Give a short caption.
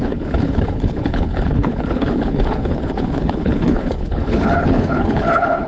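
Mountain bike ridden fast down a dirt singletrack: tyres rumbling and crunching on dirt, with the bike rattling over bumps.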